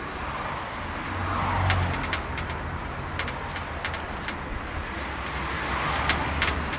Śródmieście, Gdańsk, Polska - Rattle
A sheet of plexi glass rattling to the passing by cars.